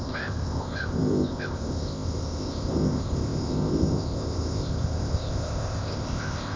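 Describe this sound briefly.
Street ambience with a low, steady rumble.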